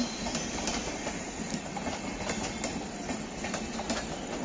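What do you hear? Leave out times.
Electric-hauled express train with red LHB coaches running through a station at speed without stopping.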